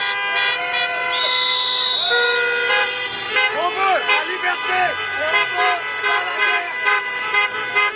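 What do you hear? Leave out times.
Many car horns honking at once in a long, overlapping din, with a high whistle blown at times and people shouting and cheering.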